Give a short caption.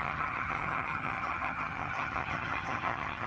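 H0 model train, with Roco BR 50 steam locomotives that carry sound decoders, running past with coaches.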